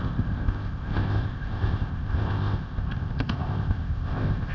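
Polaris Sportsman ATV engine running steadily as the quad drives over rough ground, with a couple of sharp clacks about three and a half seconds in.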